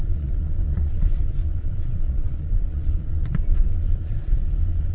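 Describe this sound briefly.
Steady low rumble of city traffic and road noise, with faint passing-engine tones drifting up and down.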